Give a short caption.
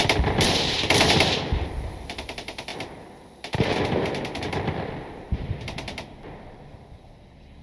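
Air-delivered weapons striking a ground target: rapid firing and detonations in about six separate bursts.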